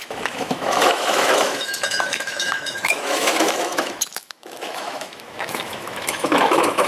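Broken beer-bottle glass crunching and clinking under people's feet, in uneven bursts, with a brief break about halfway.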